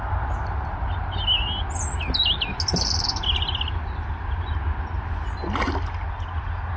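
A small bird chirping in several short, quick phrases over a steady low rumble. About six seconds in, a hooked carp splashes at the surface next to the landing net.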